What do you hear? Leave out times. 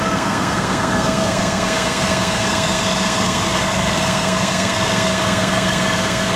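Steady cabin noise inside a flying helicopter, the engine and rotors running at a constant pitch with a few held tones over a broad rush.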